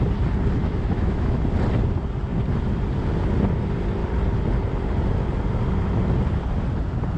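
Wind buffeting the microphone over the steady running of a 2022 Yamaha Zuma 125 scooter's single-cylinder engine and tyres, cruising at an even speed.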